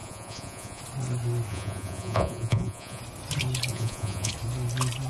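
Raw shrimp being poured from a metal bowl into a pot of hot seafood-boil broth: splashing and dripping liquid, with two sharp knocks about two and a half seconds in.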